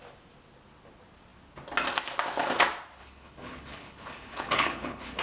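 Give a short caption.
A deck of cards shuffled by hand in four short bursts.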